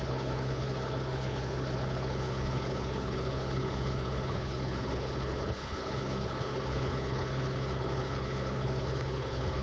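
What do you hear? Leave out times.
Farm tractor's engine running steadily at a constant pitch as the tractor drives through a flooded, muddy rice paddy.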